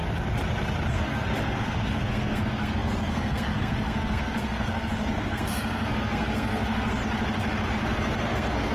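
Kenworth T680 semi truck's diesel engine idling steadily.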